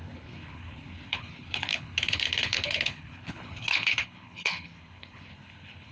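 Clear sticky tape pulled off the roll of a desktop tape dispenser, giving a rapid crackle about two seconds in, then a burst of sharp clicks and a single snap as it is torn off against the cutter.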